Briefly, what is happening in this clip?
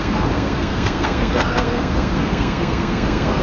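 Steady rushing background noise, even throughout.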